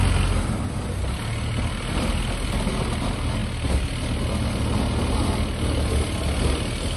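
1987 Toyota 4Runner's engine running as the truck drives away, its low rumble dropping about half a second in and fading slowly.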